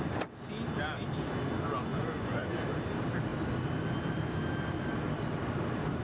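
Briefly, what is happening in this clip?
Steady cabin noise inside a Boeing 747-400 airliner on approach: its engines and the airflow over the fuselage run at a constant level.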